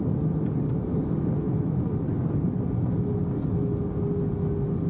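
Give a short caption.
Cabin noise of an Airbus A320 during touchdown and landing rollout: steady, loud engine and airflow noise with the rumble of the wheels on the runway.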